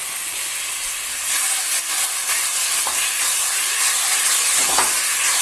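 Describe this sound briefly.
A spice masala with freshly added whisked yogurt sizzling in hot oil in a pan while a wooden spatula stirs and scrapes through it.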